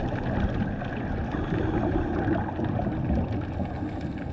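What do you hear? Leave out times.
Muffled underwater rumble with the gurgling of scuba divers' exhaled bubbles, heard from a camera underwater. A few faint clicks are scattered through it.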